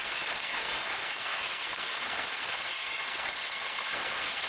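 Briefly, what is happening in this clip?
Dense, steady crackling hiss of sped-up time-lapse ambient sound, strongest in the high range, with no single source standing out.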